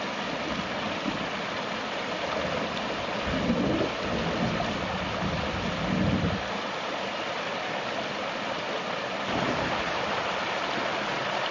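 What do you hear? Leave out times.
Water rushing down a series of rocky river cascades, a steady loud hiss, with low thumps and rumbles now and then.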